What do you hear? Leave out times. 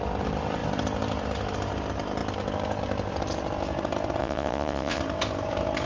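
An engine running at a steady speed.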